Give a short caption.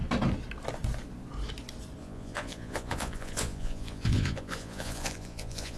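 Foil trading-card pack wrappers crinkling and tearing as packs are opened and handled, along with the rustle of a small cardboard card box being opened, in irregular bursts with quieter handling between.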